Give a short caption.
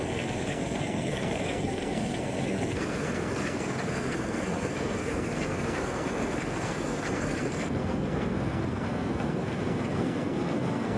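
CH-53 heavy-lift helicopter running on the ground with its rotors turning, a loud, steady rush and thrum of rotor and turbine noise. The sound shifts abruptly several times.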